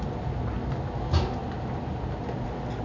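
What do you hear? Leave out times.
Steady hum and hiss of restaurant ventilation or machinery.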